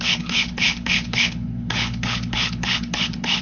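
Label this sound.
spray bottle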